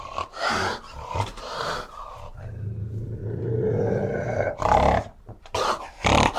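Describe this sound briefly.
An animal growling with a low, steady rumble, broken by a series of short, harsh noisy bursts.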